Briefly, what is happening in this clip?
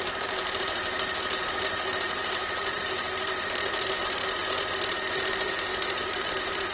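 Steady drone of a helicopter's turbine engine and rotors heard from on board, with a constant high-pitched whine.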